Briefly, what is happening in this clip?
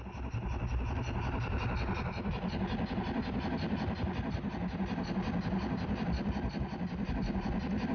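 A gauge 0 model train rolling along its track, heard from a camera riding on the train: a steady rumble and clatter of metal wheels on the rails.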